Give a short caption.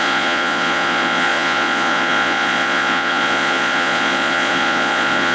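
Twin turbofan engines of a Boeing 757-200 at takeoff thrust: loud, steady jet noise with high whining tones through the takeoff roll and lift-off.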